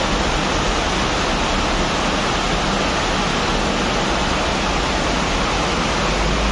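Steady, even rushing noise with no pauses or changes.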